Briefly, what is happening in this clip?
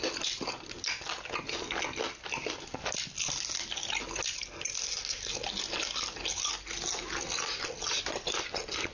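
Close-miked biting and chewing of sauce-glazed fried chicken: many irregular crunches of the fried coating and wet chewing, louder in stretches.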